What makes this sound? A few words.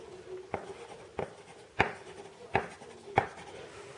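pencil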